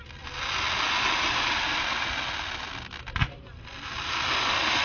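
Fireworks going off: a sharp bang at the start and another about three seconds in, with a loud hiss of spark-spraying fireworks swelling and fading between them.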